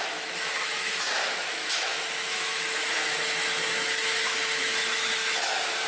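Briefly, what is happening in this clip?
Vacuum forming machine running with a steady hiss and a steady hum, while irregular knocks and clanks come through over the first two-thirds.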